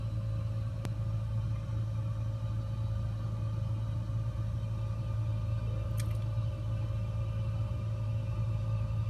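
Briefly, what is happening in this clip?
Gas fireplace burning.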